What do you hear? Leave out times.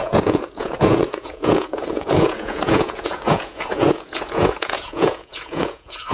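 Shaved ice dusted with matcha powder being bitten and chewed: many quick crunches, one after another.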